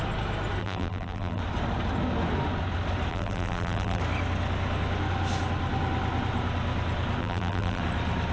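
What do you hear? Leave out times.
Farm tractor's diesel engine running steadily while it tows a loaded trailer-spreader, with an even low drone.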